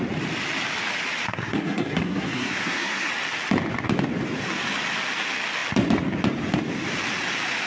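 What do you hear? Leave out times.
Aerial fireworks display.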